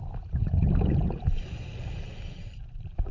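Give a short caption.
Scuba diver breathing through a regulator underwater: a low gurgle of exhaled bubbles.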